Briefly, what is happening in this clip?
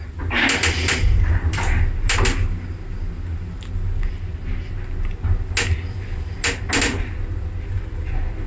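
Passenger lift with an inverter-driven drive travelling up in the shaft: a steady low hum with a series of sharp clicks and clunks from the car and shaft equipment, bunched in groups of two or three.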